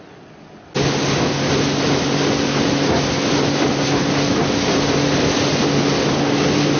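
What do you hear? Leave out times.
A wooden water taxi's outboard motor running steadily at speed, heard from aboard the boat, with water rushing past and repeated knocks.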